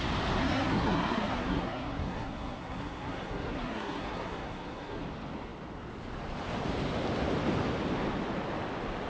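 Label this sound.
ocean waves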